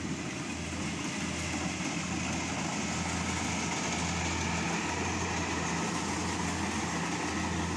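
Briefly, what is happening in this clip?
Kubota rice combine harvester running while it harvests, its diesel engine and threshing works making a steady, loud mechanical din over a pulsing low hum.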